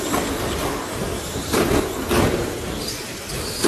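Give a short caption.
Radio-controlled short course trucks racing in a sports hall: steady motor and tyre noise, a brief high motor whine, and several sharp knocks as the trucks hit each other and the track boards, echoing in the hall.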